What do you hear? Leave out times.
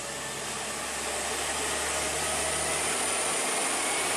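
Heavy diesel engine of a Hino tractor-trailer pulling uphill.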